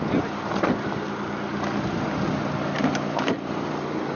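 The 2001 Acura 1.7 EL's 1.7-litre four-cylinder engine idling with a steady hum. A sharp click comes about a second in, and a few more clicks and knocks come about three seconds in.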